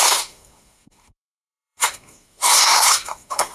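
A Null Knives Voodoo folding knife's M390 steel blade slicing through sheets of paper: two cutting strokes of about half a second each, one just after the start and one about two and a half seconds in, with a few short scratches between and after.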